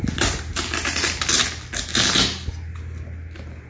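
Velcro (hook-and-loop) ankle strap on a Nike Air Griffey Max 1 sneaker being pulled open, a crackling rip in a few pulls over about two and a half seconds.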